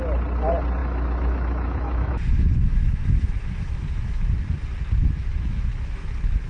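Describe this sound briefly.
Outdoor street noise at a crash scene: a steady low hum of vehicles with faint voices.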